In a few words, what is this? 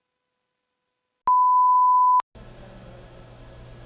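robot crash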